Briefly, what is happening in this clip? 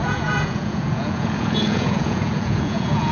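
Engine and road noise heard from inside a moving vehicle in town traffic, a steady low hum, with indistinct voices talking.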